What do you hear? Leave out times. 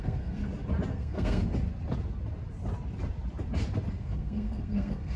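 Passenger train coach rolling along the track, heard from inside the car: a steady low rumble with irregular clicks and knocks from the wheels on the rails.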